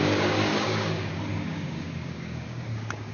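A motor vehicle's engine running nearby, a low steady drone that slowly fades away, with one light click near the end.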